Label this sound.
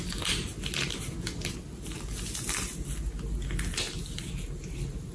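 plastic bag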